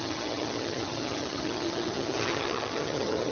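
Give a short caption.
Steady machinery noise with a low hum.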